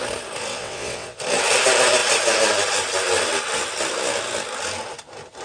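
An MDF circle turning on a lazy Susan bearing, giving a steady rolling rumble. The rumble grows louder about a second in and fades near the end.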